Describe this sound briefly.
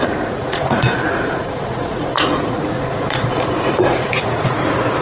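Thick glue slime being stirred with a spatula in a glass bowl while it is being activated.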